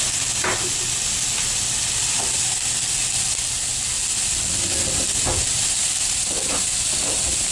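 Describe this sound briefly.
Chopped onion, green bell pepper and jalapeño sizzling in olive oil in a frying pan as they start to sweat: a steady hiss. A few sharp knocks come through it.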